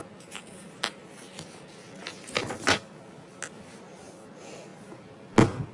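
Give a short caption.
A paper book page being turned and handled.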